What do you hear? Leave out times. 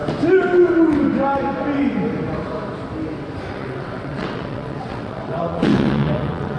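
Wrestlers grappling on a wrestling mat.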